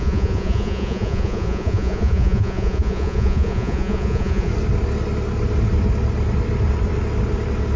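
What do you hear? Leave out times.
Excavator's diesel engine running steadily.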